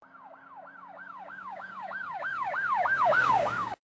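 Emergency vehicle siren in a fast yelp, its pitch sweeping up and down about three times a second. It grows steadily louder and cuts off suddenly just before the end.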